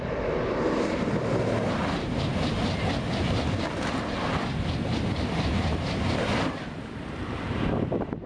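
Thalys high-speed train passing below at speed: a loud rush of wheels on rail and air that builds about half a second in and holds with a fast pulsing as the carriages go by. It falls away about seven seconds in, leaving wind on the microphone.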